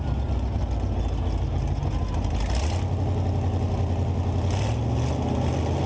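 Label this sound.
combine engine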